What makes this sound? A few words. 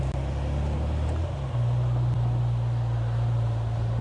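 car engine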